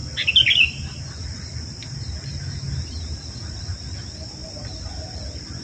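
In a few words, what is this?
bulbul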